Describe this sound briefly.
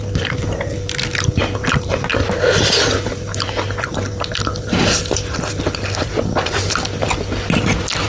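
Close-miked eating of Maggi instant noodles and raw green chillies: many sharp, crisp crunches from bites of the chilli, mixed with chewing of the noodles.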